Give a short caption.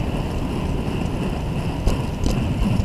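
Model railway mineral train running along the track, heard from on board a wagon.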